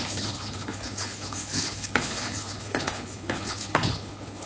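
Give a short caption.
Chalk writing on a chalkboard.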